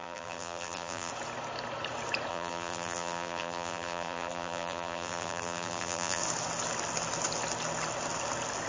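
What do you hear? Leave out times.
Steady bubbling and gurgling of water from an HHO wet cell and its bubbler as they make oxyhydrogen gas, with the hiss of a small HHO torch flame playing on ice.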